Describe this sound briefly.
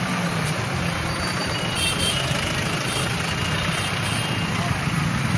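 Slow, congested road traffic: engines running with a steady hum of street noise and voices, and vehicle horns honking in short blasts.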